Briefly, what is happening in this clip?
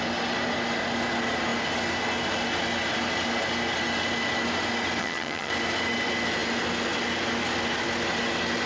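MBZS-4 bamboo stick making machine running as bamboo strips are fed through its rollers and cutters to be planed into round sticks.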